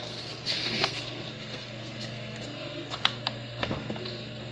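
A kitten playing with a small ball on a tiled floor: light scuffling near the start, then a few sharp taps and clicks around the middle, over a steady low hum.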